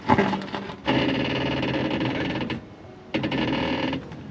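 A Mercedes off-road vehicle's engine pulling hard under throttle in two steady, buzzy bursts, each held at an even pitch, with a knock about a third of a second in.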